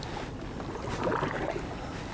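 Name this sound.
kayak paddle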